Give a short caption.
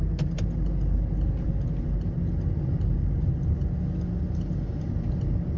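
Car driving along, heard from inside the cabin: a steady low rumble of engine and tyre noise.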